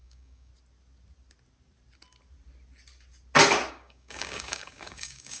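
Clear plastic bag crinkling as a hand rummages in it through a pile of metal costume jewelry. It begins about three seconds in with one loud rustle, then goes on as uneven crinkling and rustling.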